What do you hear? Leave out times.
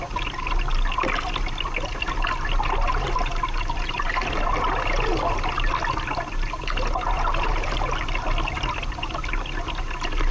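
Paddle strokes in calm river water: water trickling and dripping off the blade.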